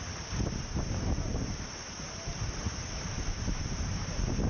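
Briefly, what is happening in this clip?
Steady rush of a waterfall heard from inside its spray, with water and wind buffeting the action camera's microphone in rough low rumbles under a constant high hiss.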